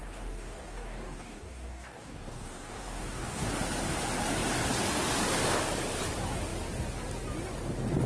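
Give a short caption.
Ocean surf washing around the shallows.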